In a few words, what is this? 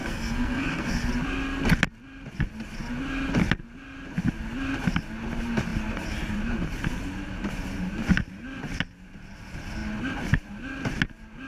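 jet ski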